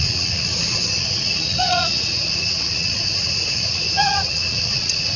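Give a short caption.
A steady high buzzing of insects at several pitches, with short chirps now and then over a low rumble.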